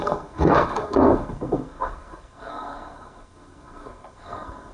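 Footsteps and movement on the bare wooden floor of a derelict house: two heavy thuds about half a second apart about half a second in, then softer shuffling.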